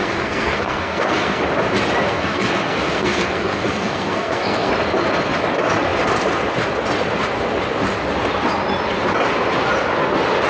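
Freight train of railway tank cars rolling past, a steady rumble of steel wheels on rail with a sharp clack every few seconds as wheels cross a rail joint.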